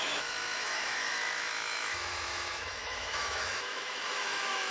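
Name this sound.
chop saw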